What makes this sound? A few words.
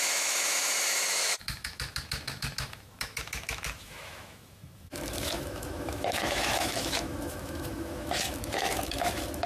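hand blender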